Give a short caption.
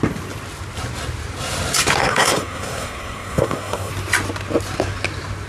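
Clear plastic containers being handled: scattered clicks and taps.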